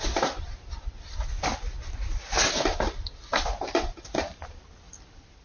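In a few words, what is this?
rustling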